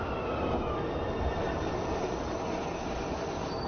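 Alstom-Siemens/Mafersa/Villares Frota I metro train pulling into the platform and slowing. A steady rumble of wheels and running gear is heard, with thin high whines falling slowly in pitch as it decelerates.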